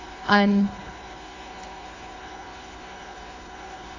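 Steady electrical mains hum in the recording during a pause in a reading. About half a second in, one brief voiced sound from the reader's voice cuts in, a short held hum under half a second long.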